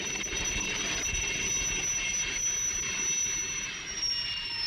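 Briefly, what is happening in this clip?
Turbine helicopter, an Alouette III, running with a steady high turbine whine and rotor noise as it settles onto a landing pad.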